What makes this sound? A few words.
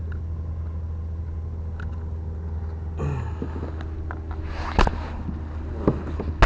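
kayak gear handling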